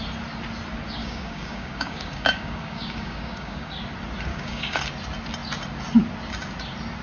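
Kitchen tongs clinking against a ceramic serving dish as fried chicken wings are arranged on it. There are a few light clinks, one of them ringing briefly, and a louder, duller knock near the end.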